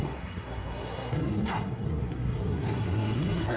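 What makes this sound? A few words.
scooter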